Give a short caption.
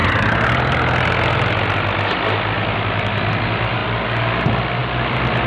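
Farm tractor's diesel engine running steadily.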